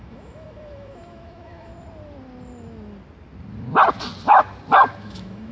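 A West Highland white terrier barks three times in quick succession, sharp and loud, about three and a half seconds in. Before the barks there is a faint, drawn-out whine that slides down in pitch.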